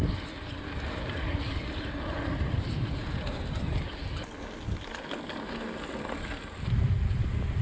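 Wind buffeting the microphone of a mountain biker's POV camera, with the bike's tyres and frame rattling and knocking over a bumpy dirt trail. About seven seconds in, the low wind rumble gets much louder as the bike comes out onto paved ground.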